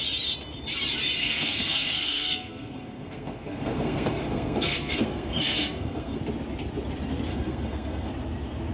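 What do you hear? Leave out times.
Class 47 diesel locomotive running past close by, its Sulzer twelve-cylinder diesel engine running steadily throughout. High-pitched wheel squeal comes and goes in several stretches as the wheels grind round curved track and points.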